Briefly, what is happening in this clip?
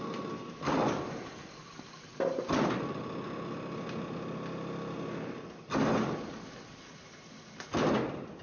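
Steam locomotive's steam-driven air pump working slowly.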